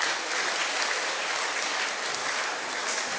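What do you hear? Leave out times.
Audience applauding steadily.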